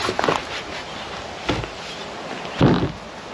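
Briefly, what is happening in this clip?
Wooden knocks and footsteps on gravel as the lid of a wooden generator box is handled and lifted off.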